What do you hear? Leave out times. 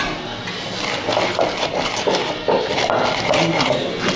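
Wooden pestle grinding chilies, pea eggplants and onions in an earthenware grinding bowl (asanka).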